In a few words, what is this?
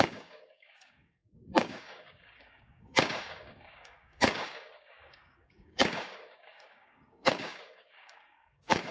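pistol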